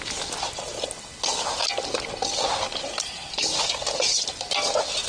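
Hands rubbing lemon juice into raw mutton pieces in a metal bowl: irregular wet squelches and slaps of meat, with one sharper click a little under two seconds in.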